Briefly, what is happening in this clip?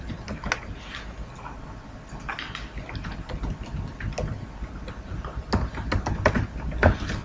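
Typing on a computer keyboard: irregular runs of keystrokes.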